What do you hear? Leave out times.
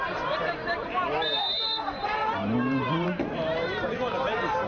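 Crowd of spectators chattering, many voices talking over one another without a break.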